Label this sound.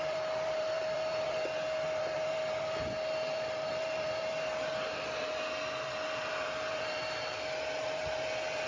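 carpet cleaner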